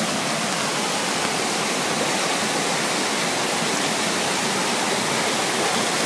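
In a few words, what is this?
creek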